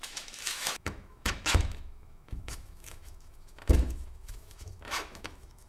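A string of irregular dull thumps and lighter knocks, the two heaviest about one and a half seconds in and about three and a half seconds in.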